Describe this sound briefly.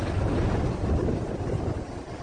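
Motorcycle engine running at low speed while riding along a street, with wind rumble on the microphone.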